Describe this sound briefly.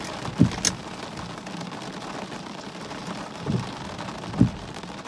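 Heavy rain falling steadily, a constant hiss.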